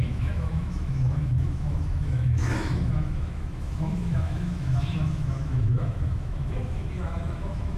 Berlin Treptower Park, narrow passage below pedestrian bridge, people and tourist boat passing-by.
(SD702, DPA4060)
Berlin, Germany, 18 October